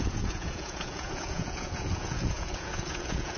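Farm pump set running steadily, with water pouring from its outlet into the concrete tank: a continuous low rumble and rush of water.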